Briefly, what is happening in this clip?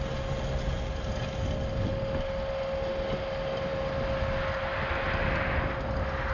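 ASV RT40 compact track loader running a hydraulic Harley rake through dry dirt. Its diesel engine runs steadily under load with a constant whine over the grinding of the rake drum and tracks. The sound grows a little fainter as the machine moves off.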